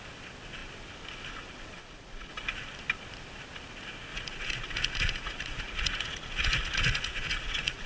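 Mountain bike riding over a dirt and gravel track: tyres crunching and crackling on the ground, with knocks and rattles from the bike over bumps that get louder and busier about two-thirds of the way through.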